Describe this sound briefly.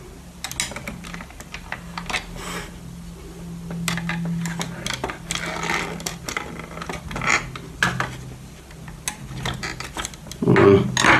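Small plastic clicks, ticks and scrapes from a screwdriver tip prying at the clips of an Audi instrument cluster's plastic housing to free its LCD display.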